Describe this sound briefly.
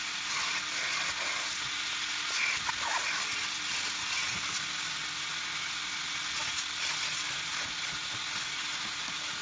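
Vacuum cleaner running steadily while vacuuming a car's interior.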